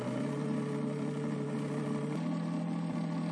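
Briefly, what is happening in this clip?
Drive motor of a radio-controlled model ship running under way with a steady hum.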